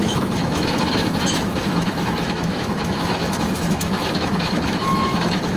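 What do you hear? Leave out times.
Motorised draisine towing a coupled car along light railway track: a steady engine drone under continuous clicking and rattling from the wheels and running gear.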